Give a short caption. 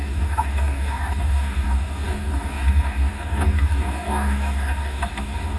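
Wind buffeting the microphone and water rushing along the hull of a Pearson Triton sailboat under sail.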